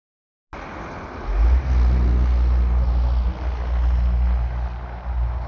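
Silence for under a second, then outdoor wind rushing and buffeting across the microphone with a heavy low rumble, over a steady low hum.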